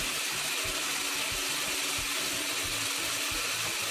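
Electric stick blender with a whisk attachment running steadily, whisking raw eggs in a plastic bowl.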